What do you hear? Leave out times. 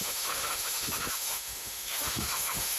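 Compressed-air blow gun hissing as it blows dust off a tractor, varying in strength as the nozzle is worked.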